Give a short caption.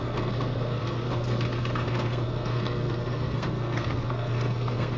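Bench drill press running and boring into a wooden block.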